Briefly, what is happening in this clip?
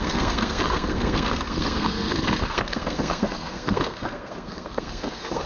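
Cube Stereo Hybrid 140 TM e-mountain bike riding fast down a rough dirt trail: continuous wind buffeting on the microphone and tyre rumble, with frequent knocks and rattles from the bike over bumps.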